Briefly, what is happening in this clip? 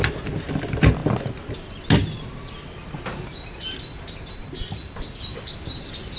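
Sharp plastic clicks and knocks from an LED bulb being fitted into a bayonet lamp holder and the parts being handled on a table, about a dozen in all. Birds chirp in the background.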